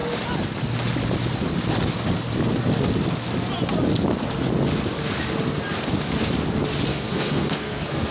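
Wind buffeting the microphone over a small boat's motor running steadily, with water splashing.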